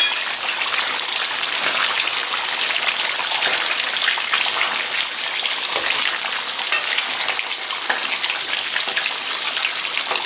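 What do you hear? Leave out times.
Duck curry cooking in a pan, a steady bubbling sizzle made of many fine crackles.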